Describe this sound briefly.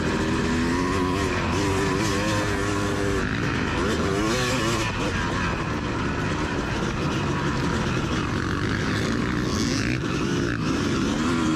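Motocross dirt bike engine revving hard.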